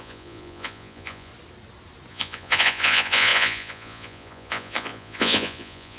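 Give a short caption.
Irregular light clicks and short clattering rattles of handling noise, in a few brief clusters with pauses between them.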